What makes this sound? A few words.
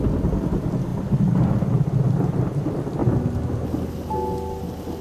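thunderstorm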